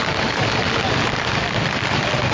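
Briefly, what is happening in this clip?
Light rain pattering, with many small drops ticking irregularly.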